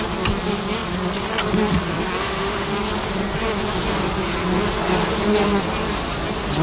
Na Křivce, Praha, Czechia - Včely v Michli
Včely na svažité zahradě na Plynárnou
Praha, Česko, 19 May 2022, 14:01